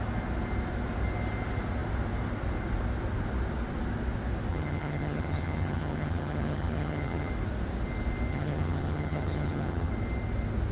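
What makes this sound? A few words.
traffic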